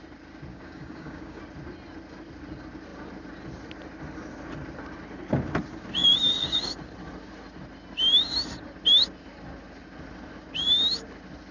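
A person whistling four rising whistles, the first the longest, as calls to a wolf, over a steady low hum. A sharp knock comes just before the first whistle.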